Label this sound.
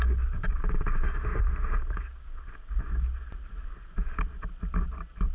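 wind and skis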